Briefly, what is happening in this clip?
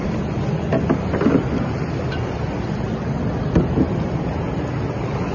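Steady rush of turbulent, churning water.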